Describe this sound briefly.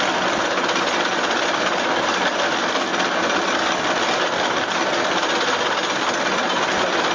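SXA55 CNC H-beam bevelling machine running, a loud, steady mechanical noise with no pauses.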